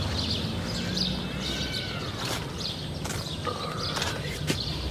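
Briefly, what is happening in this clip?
Outdoor street ambience picked up by a phone's microphone while walking: footsteps and scattered clicks, with a few short bird chirps.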